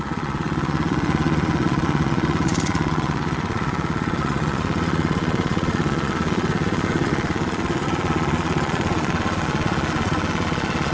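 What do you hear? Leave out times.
Portable bandsaw mill running: its engine drones steadily as the band blade cuts through a black walnut log.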